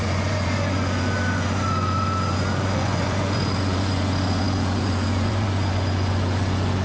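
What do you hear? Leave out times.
Off-road Jeep's engine running steadily at low revs as it crawls through mud.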